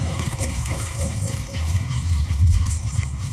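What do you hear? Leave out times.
Footsteps of several people walking through grass and dirt.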